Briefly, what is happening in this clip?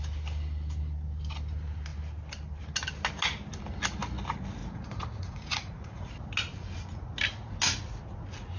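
Metal-on-metal clinks of adjustable wrenches on the rusty nut and bolt that hold a hand-forged brush axe blade to its handle, as the fastener is worked loose.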